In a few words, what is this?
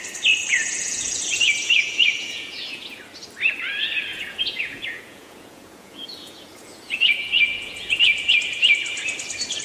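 bird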